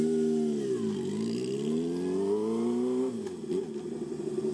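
Honda CB400Four's inline-four engine, breathing through a short-pipe aftermarket exhaust, pulling away. The revs dip about a second in, climb steadily, then fall sharply a little after three seconds in, and the engine carries on lower and slightly quieter as the bike rides off.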